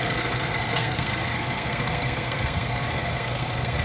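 A Mazda's four-cylinder petrol engine idling steadily with the bonnet open, warm after about five minutes of running on fresh oil, with a faint click about a second in.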